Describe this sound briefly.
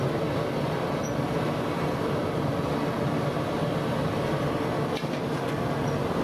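Bondas deep-frying in a large pan of hot oil, a steady sizzling hiss.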